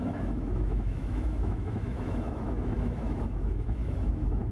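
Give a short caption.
Electric-hauled double-deck regional train passing close by on the near track.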